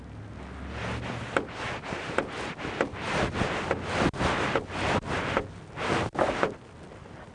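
Hand air pump being worked in quick strokes, about two to three a second, each stroke a short rush of air with a click, pushing air into a homemade pickle-jar smoke machine. The pump is broken and barely builds pressure.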